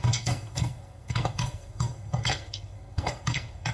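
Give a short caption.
Popcorn kernels popping in oil in a covered pan, irregular sharp pops hitting the glass lid, sometimes several in quick succession and sometimes with short gaps between.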